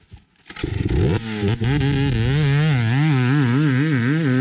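KTM two-stroke dirt bike engine starting about a second in and rising quickly in pitch, then running loud with its pitch rising and falling about twice a second as the throttle is worked.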